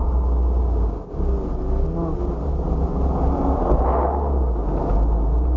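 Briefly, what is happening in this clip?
Low road and engine rumble inside a moving car.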